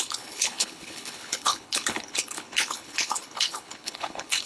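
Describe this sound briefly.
A person chewing grilled pork belly close to the microphone: many irregular, sharp mouth and teeth clicks with wet chewing noise throughout.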